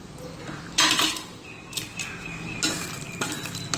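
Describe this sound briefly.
Wooden spoon stirring cubed ash gourd in water in an aluminium pot, scraping and knocking against the pot.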